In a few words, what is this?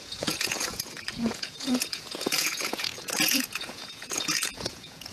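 footsteps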